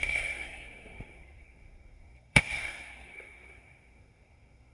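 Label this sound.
shotgun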